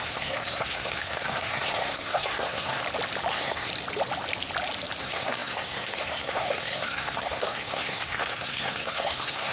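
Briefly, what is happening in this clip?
Small water fountain running: water falling steadily and splashing into a basin, a constant hiss of many tiny splashes with almost no low rumble.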